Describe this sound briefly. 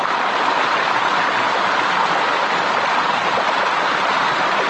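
Small rocky stream rushing and splashing over a little cascade in a steady, unbroken flow.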